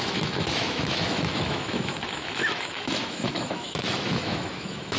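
Aerial fireworks shells bursting overhead, a string of sharp booms and crackles coming fast in the first second and a half, then louder single bangs about three, four and five seconds in.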